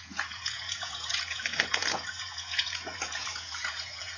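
Steady water sound, a trickling patter with small irregular drips like running water or rain, over a low electrical hum.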